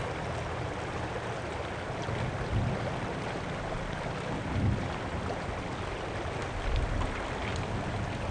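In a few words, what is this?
thunderstorm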